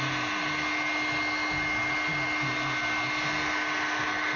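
Electric heat gun running steadily: a constant fan whine over a rush of blown air. It is heating shoe-polish wax on a marble clock case to melt it.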